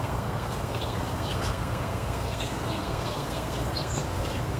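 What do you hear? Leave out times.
Birds chirping over a steady outdoor background hiss.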